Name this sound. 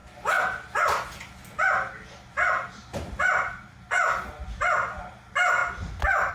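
parrot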